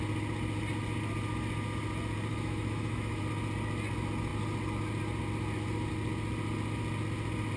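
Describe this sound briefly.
Antonov An-2's nine-cylinder Shvetsov ASh-62 radial engine and propeller droning steadily in flight, heard from inside the cabin.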